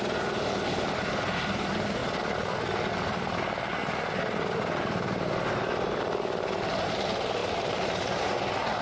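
Eurocopter EC130 helicopter running on the ground with its main rotor turning. Its single turboshaft engine gives a steady, loud sound with a rapid rotor chop, holding even throughout.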